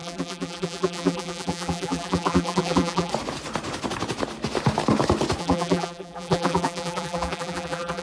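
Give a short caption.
Chicken breast chunks being shaken hard in a lidded plastic container of pink strawberry coating, knocking and rattling against the walls in fast, uneven bursts.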